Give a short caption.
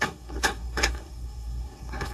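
Small metal clicks and ticks from an LGA1366 CPU socket's load lever being unlatched and its retention plate swung open, in two short bunches.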